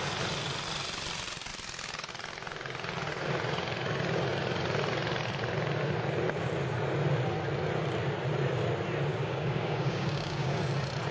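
Antique racing motorcycle engines running loud and unmuffled. The sound dips briefly about one and a half seconds in, then builds back up.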